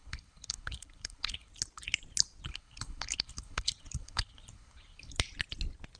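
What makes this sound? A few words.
facial roller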